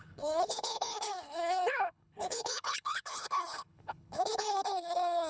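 Baby laughing in three long, high-pitched bouts of giggles.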